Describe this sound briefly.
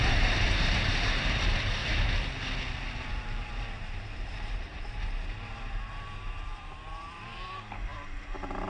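Tuned two-stroke Minarelli AM6 moped engine heard from the rider's helmet, pulling hard at high revs with its pitch creeping slowly upward.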